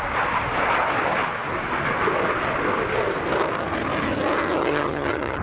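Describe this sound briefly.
Panavia Tornado GR4's twin RB199 turbofans running in full reheat (afterburner) as the jet takes off and climbs away: a loud, continuous jet roar.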